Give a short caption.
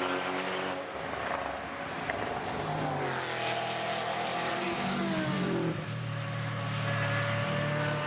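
Motorcycles and cars passing one after another at speed on a race track, their engines revving high.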